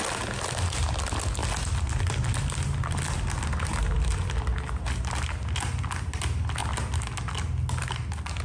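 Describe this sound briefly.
Parchment paper crinkling and rustling as it is lifted and used to roll up a sheet of sponge cake.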